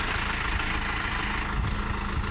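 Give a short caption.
John Deere utility tractor's diesel engine running steadily.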